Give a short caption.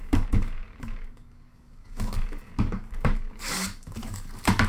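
Hands unpacking a box of hockey trading cards: tearing and crinkling of the wrapping, with scattered clicks and knocks as the cardboard box and metal tin are handled and set down.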